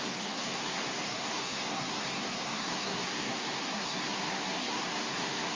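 Waterfall rushing steadily, a constant even roar of falling water.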